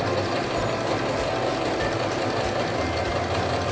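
Domestic electric sewing machine running a straight stitch, the needle going up and down in a fast, steady run of strokes; it stops right at the end.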